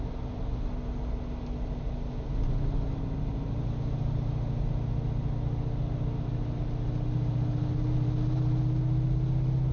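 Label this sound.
car engine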